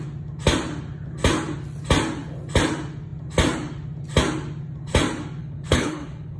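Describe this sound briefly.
Engine oil priming machine pumping oil into the engine.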